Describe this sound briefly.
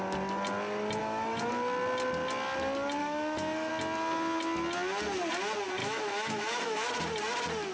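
Motorcycle engine of a go-kart revving while stationary.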